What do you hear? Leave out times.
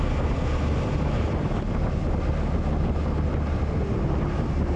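Motorcycle engine running steadily under way, with wind rush on the microphone.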